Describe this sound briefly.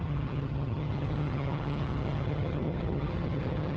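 Steady engine and road noise from a vehicle on the move, with wind on the microphone and a few light knocks from bumps.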